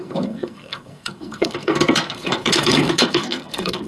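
Irregular clicks, taps and rustles of a crab being worked by hand out of a plastic mesh crab net, claws and net knocking together. The crab looks like a blue swimmer crab.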